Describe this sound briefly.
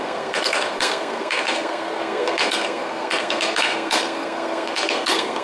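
Typing on a beige TVS computer keyboard: runs of quick key clicks broken by short pauses, over a faint steady hum.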